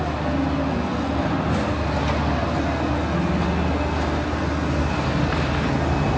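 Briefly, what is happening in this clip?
Steady vehicle rumble with a constant low hum, and faint voices of people nearby.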